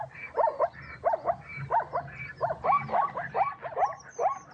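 Spotted hyena calling: a quick run of short yelps that rise in pitch, about two or three a second.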